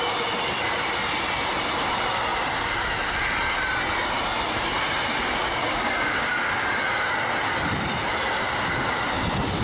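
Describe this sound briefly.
Container freight train passing close by: a steady rumble and clatter of wagons over the rails.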